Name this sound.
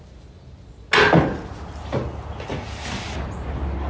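stall door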